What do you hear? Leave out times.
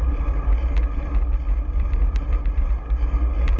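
Wind buffeting a bicycle-mounted action camera while riding, a heavy steady low rumble with road noise under it and a few sharp clicks and rattles along the way.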